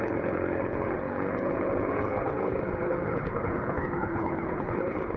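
Light truck's engine running as it passes close by, a loud steady drone with a pitched hum.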